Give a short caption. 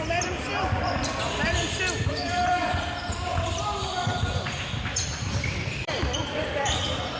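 Live indoor basketball play on a hardwood court: the ball bouncing, quick footfalls and short squeaks from sneakers, with players' voices calling out.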